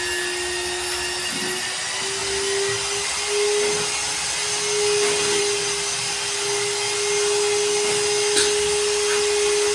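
A small electric motor running with a steady whine that creeps slightly higher in pitch, with a sharp tap about eight and a half seconds in.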